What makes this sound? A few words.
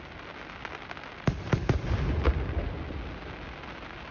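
fireworks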